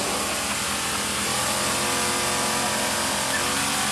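A Corvette's V8 engine revving up and then held at steady raised revs on the drag strip's starting line, just before launch.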